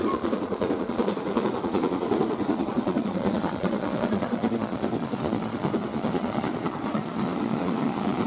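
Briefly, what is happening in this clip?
WD Austerity 2-8-0 steam locomotive No. 90733 with its train running past close by. The noise builds to its loudest as the engine passes.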